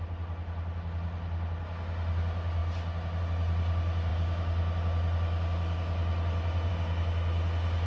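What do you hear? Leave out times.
A slow train passing close by: Union Pacific diesel locomotives hauling the unpowered Big Boy 4014 steam locomotive, with a steady low engine drone and rolling wheel and rail noise.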